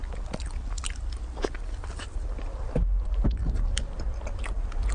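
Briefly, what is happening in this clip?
Close-miked eating: a woman biting and chewing a soft matcha tiger-skin sponge cake roll, with many sharp wet mouth clicks and smacks over a steady low hum.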